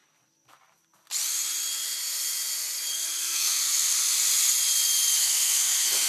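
Makita cordless drill boring into a coconut shell: the motor starts about one and a half seconds in and runs steadily under load, a little louder from about halfway.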